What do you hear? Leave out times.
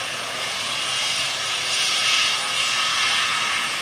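Mil Mi-17 military transport helicopter running on the ground with its main rotor turning: its twin turboshaft engines give a steady high whine over an even rush of rotor and exhaust noise.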